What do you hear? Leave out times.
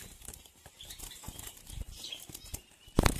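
Caged zebra finches fluttering, with faint high chirps and scattered rustles.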